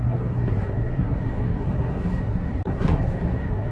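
Steady low electrical hum of convenience-store appliances, with a faint high whine over it and a short click about three seconds in.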